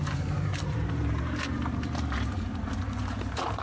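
Steady low rumble with a few light clicks and taps scattered through it, and a short cluster of them near the end.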